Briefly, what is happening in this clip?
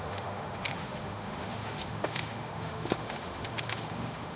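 Footsteps on a gritty rock trail.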